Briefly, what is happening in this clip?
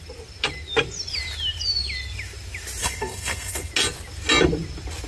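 Scattered sharp metallic clinks and knocks, about nine, from a steel pry bar being levered against the front wheel of a long-parked car to turn it past a tight spot.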